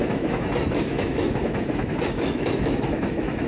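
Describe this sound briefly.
R188 subway train on the elevated Flushing Line approaching and running past close by. Its rumble builds up.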